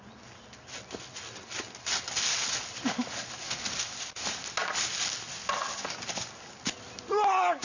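Scuffling and rustling in dry leaves, with three sharp knocks about four and a half, five and a half and six and a half seconds in as a long wooden pole is swung. A person cries out with a falling 'oh' near the end.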